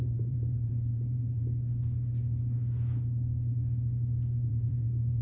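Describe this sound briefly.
A steady low hum fills the room, with faint strokes of a dry-erase marker writing on a whiteboard.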